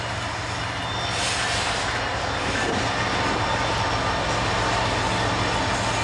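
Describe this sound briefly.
Freight train rolling past with a steady rush of wheel and car noise that cuts off suddenly.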